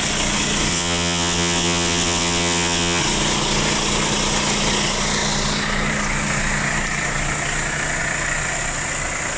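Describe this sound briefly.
Diesel engine of an Iveco Stralis 460 Euro 6 tractor unit idling steadily with a low hum.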